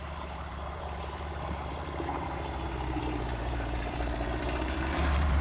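Wheeled farm tractor's diesel engine running under load while ploughing, a steady hum growing slowly louder as it comes closer, with a louder low swell shortly before the end.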